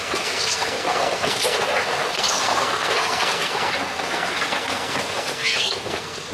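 Arrastra ore mill running: its metal arm frame turns and drags heavy stones on chains around the pit floor. The sound is continuous irregular clanking with a few metallic squeals, the clearest near the end, over a steady hum.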